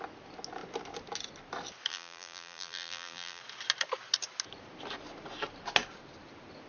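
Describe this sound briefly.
Screws being taken out of the base of a Technics SL-5 turntable with a screwdriver: scattered small clicks, taps and light rattles of the tool and screws against the cabinet.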